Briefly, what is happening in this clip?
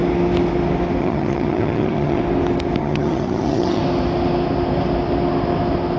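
Shinano Railway 115 series electric train standing at the platform, its onboard equipment humming steadily.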